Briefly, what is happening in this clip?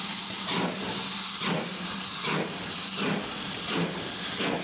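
GWR Modified Hall 4-6-0 steam locomotive No. 6989 'Wightwick Hall' pulling away with its train.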